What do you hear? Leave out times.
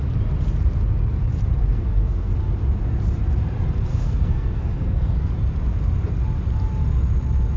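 Steady low outdoor rumble with no clear events, the kind made by wind buffeting the microphone or by distant city traffic.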